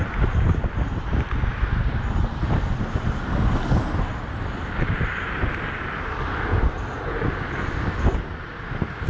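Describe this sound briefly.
Gusting wind on the microphone and the rush of tyres and city traffic at riding speed on an electric scooter.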